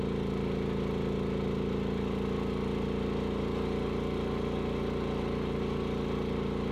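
Predator 9500 inverter generator's engine running steadily under an electric space-heater load, a constant even hum that holds one pitch.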